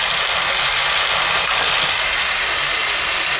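Tap water running steadily from a kitchen faucet into a stainless steel sink as hands are rinsed under it, with one brief click about halfway through.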